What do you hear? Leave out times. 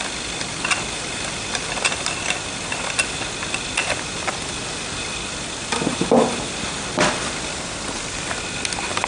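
Lego bricks and plastic gears being handled and turned by hand, giving irregular plastic clicks and knocks, a few of them ringing briefly.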